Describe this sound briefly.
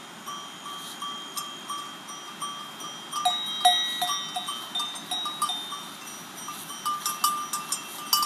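Cowbells on calves' neck straps clanking and ringing irregularly as the calves move about.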